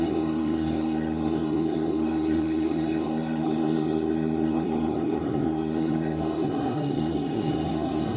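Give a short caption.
Boeing 737-800's CFM56 turbofan engines heard from inside the cabin during the climb: a steady drone of several fixed tones over a rushing noise.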